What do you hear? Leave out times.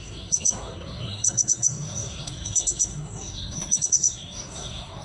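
Caged finches chirping.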